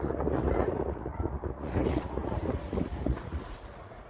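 Wind buffeting the microphone: a gusty low rumble that rises and falls in strength.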